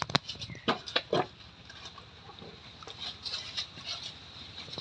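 Cattle shifting about in a pen: several sharp knocks and clicks in the first second and a half, then softer scuffing, over a steady thin high-pitched hum.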